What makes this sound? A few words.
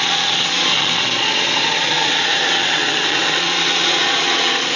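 jigsaw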